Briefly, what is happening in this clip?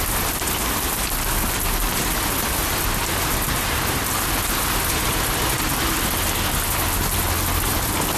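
Heavy rain falling on pavement and puddles: a steady, even hiss of downpour.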